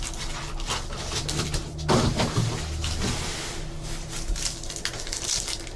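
Foil Topps Chrome baseball card packs rustling and crinkling as they are handled and laid on a table, with a sharp crinkle as a pack is torn open about five and a half seconds in. A brief low sound about two seconds in.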